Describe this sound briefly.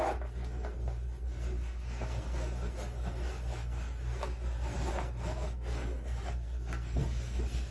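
Clothing rustling as a person dresses.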